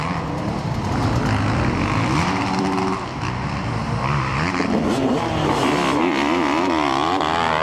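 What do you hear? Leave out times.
Several dirt bike engines revving hard at once, among them a two-stroke 2005 Yamaha YZ125, their pitches rising and falling over one another as the bikes race.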